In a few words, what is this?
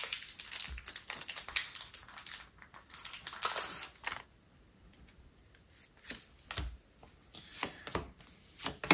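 booster pack wrapper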